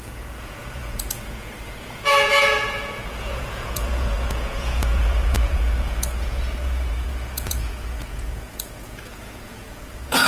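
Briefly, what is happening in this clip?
Scattered, faint computer keyboard and mouse clicks over a low rumble.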